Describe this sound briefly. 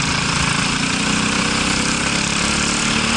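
Briggs & Stratton LO206 single-cylinder four-stroke kart engine heard from onboard at racing speed.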